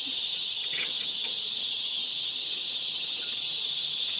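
Steady, high-pitched chorus of night insects such as crickets, with a few faint clicks of metal tongs on a grill grate about a second in and near the end.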